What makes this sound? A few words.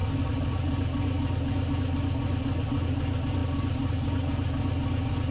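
car engine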